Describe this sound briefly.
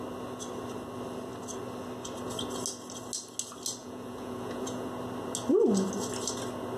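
Steady hum with scattered light clicks and taps as a paintbrush is dipped in paint cups and flicked to splatter paint onto paper.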